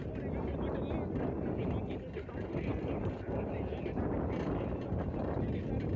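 Steady wind rush over the microphone and road rumble from riding along the street, loud and unbroken, with a faint voice-like warble above it at times.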